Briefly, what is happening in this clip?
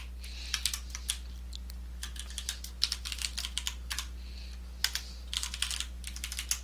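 Typing on a computer keyboard.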